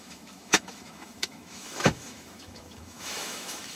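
Three sharp plastic clicks about two-thirds of a second apart, from the rear armrest's pull-out cup holder being worked, then a steady hiss that starts about three seconds in.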